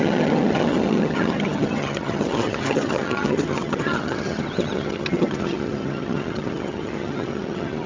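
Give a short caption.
A horse cantering and jumping on a grass arena, its hoofbeats heard over steady background voices.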